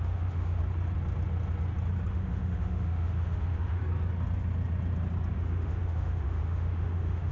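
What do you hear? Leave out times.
Ursus tractor's diesel engine running steadily under load while cultivating.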